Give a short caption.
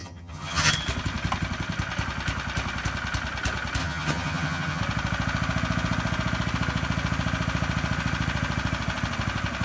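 Brand-new single-cylinder Briggs & Stratton mower engine being pull-started after an oil change.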